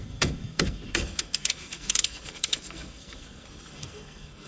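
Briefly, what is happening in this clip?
Scattered metallic clicks and knocks of a socket wrench working the lower caliper pin bolt on a Chevrolet Beat's front brake caliper as it is undone.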